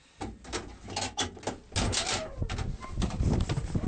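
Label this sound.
car door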